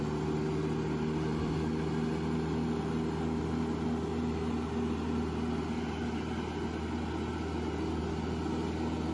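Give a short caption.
John Deere 440 skidder's diesel engine running.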